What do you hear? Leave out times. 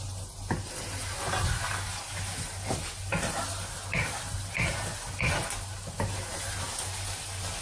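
Wooden spatula stirring and folding thick sticky rice cooking in coconut milk and brown sugar in a nonstick pan. A soft sizzle runs under scattered sharp taps of the spatula against the pan.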